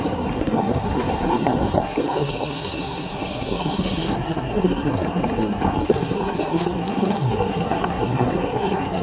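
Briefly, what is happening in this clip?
Underwater scuba breathing through a regulator.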